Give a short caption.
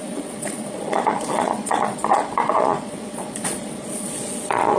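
Clinking and knocking of tableware and a plastic jar being handled on a counter, in two short clusters of taps.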